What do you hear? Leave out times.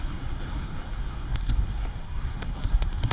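Typing on a computer keyboard.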